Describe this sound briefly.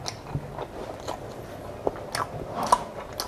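A person chewing and biting while eating chicken adobo and rice.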